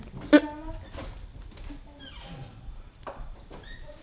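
A small dog giving one short, loud bark about half a second in, followed by faint high chirps and whistles from a cockatiel.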